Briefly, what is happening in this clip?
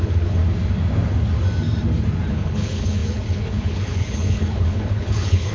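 Loaded coal hopper cars of a freight train rolling past: a steady, loud low rumble of steel wheels on rail.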